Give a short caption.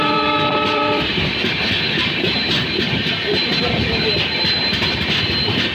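Passenger coaches running at speed, heard from an open coach doorway: steady wheel-and-rail running noise with rapid clicks over the track and rushing air.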